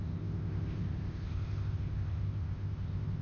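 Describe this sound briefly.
Road traffic on a city avenue.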